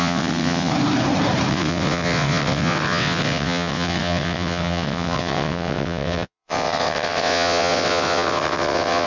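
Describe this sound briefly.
BAE Hawk jet trainer's turbofan running at high power as it takes off along the runway.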